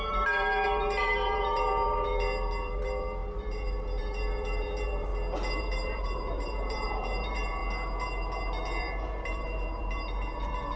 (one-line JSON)
{"title": "gorod Vorkuta, République des Komis, Russie - easter bells", "date": "2014-04-20 10:34:00", "description": "Eester bells rung by hand.", "latitude": "67.51", "longitude": "64.07", "altitude": "173", "timezone": "Europe/Moscow"}